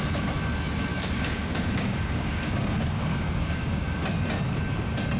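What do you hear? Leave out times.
Double-stack intermodal freight train's well cars rolling past at speed: a steady, loud rumble of steel wheels on rail with irregular clacking over rail joints and a thin, steady high ring over it.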